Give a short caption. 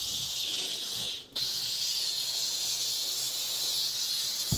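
Bissell SteamShot Deluxe handheld steam cleaner jetting steam from its nozzle.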